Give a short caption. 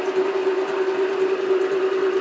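SC2 mini lathe running forwards with a steady motor whine.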